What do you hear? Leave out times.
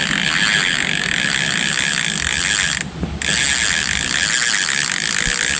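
Spinning reel ratcheting with rapid, even clicks as the line is worked under the bent rod.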